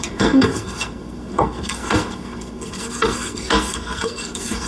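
Spatula scraping and rubbing around a stand mixer's metal bowl, with about half a dozen sharp knocks and clinks against the bowl spread through.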